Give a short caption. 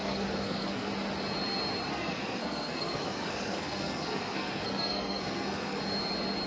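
Plastic pipe production machinery with a pipe coiler winding pipe, running steadily: an even machine noise with a steady low hum.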